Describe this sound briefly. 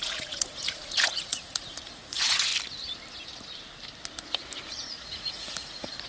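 Water splashing and sloshing as hands are rinsed in a pan of water.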